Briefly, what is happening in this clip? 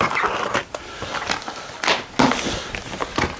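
A cardboard box being opened by hand: cardboard flaps pulled back, with rustling and scraping and a series of sharp clicks and knocks.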